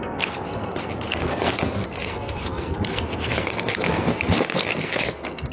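Gift-wrapping paper being torn open and crinkled by hand, a steady papery crackle with sharp rips, louder around the middle and again near the end.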